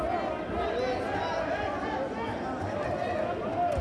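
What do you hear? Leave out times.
Many voices talking and shouting in a large echoing gymnasium, with scattered thuds.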